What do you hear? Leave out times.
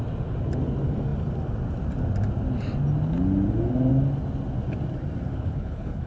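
Cars driving slowly past, engines running.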